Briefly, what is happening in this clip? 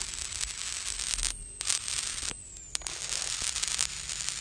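Rally car intercom feed hissing and crackling.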